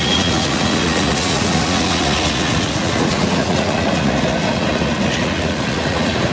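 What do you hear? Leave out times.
Norfolk Southern freight train approaching a grade crossing.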